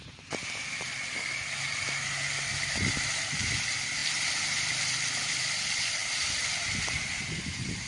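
Water fountain jet spraying up and falling back onto a pond: a steady hissing splash that starts abruptly about half a second in.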